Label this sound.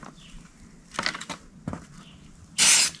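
spray paint can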